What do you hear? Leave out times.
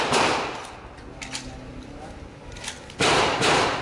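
Shotgun firing a long series of loud shots in quick strings of two to six, with short pauses between groups. Each report has a brief decaying tail.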